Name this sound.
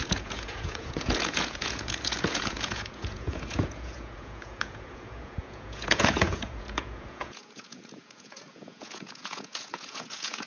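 plastic packaging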